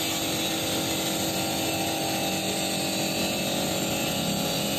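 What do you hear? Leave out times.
Compressed-air paint spray gun hissing steadily as black paint is sprayed, with a steady machine hum underneath.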